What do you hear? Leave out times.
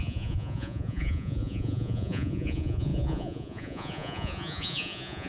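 Small birds chirping and calling repeatedly, short quick chirps over a low background rumble, with a few brief knocks.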